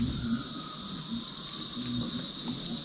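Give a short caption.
Steady chorus of insects in the woods, a constant high-pitched drone with no break.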